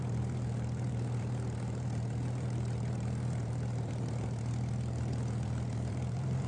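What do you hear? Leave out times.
Spitfire Mk XVI's Packard Merlin V12 idling on the ground.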